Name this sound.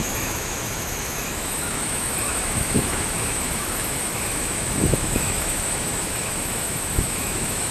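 cicada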